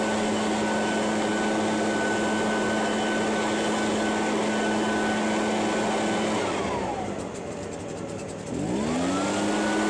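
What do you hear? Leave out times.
Echo PB-580T backpack leaf blower's two-stroke engine running at high throttle with one steady pitch.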